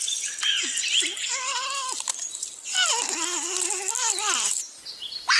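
A North American porcupine whining: a string of short, wavering, high-pitched cries, then two longer warbling calls in the second half. Near the end, a cougar's sudden loud hiss.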